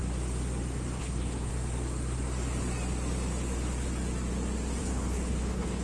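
Boat engine running at a steady pitch, heard on board: a constant low drone under a steady rushing noise.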